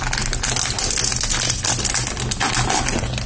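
Cardboard hockey trading cards being handled and sorted by hand: a dense, irregular run of small clicks and rustles as the card stock rubs and snaps.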